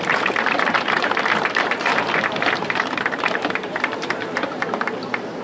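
Audience applauding, the clapping gradually thinning and fading away.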